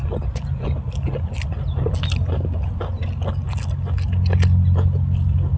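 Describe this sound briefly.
A person chewing and crunching food close to the microphone, with irregular crisp crunches and a few sharper snaps, over a steady low hum.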